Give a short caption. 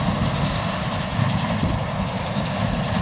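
New Holland T7.210 tractor engine running steadily under load as it drives a Massey Ferguson 186 small square baler, with the baler's mechanism knocking repeatedly as it packs straw.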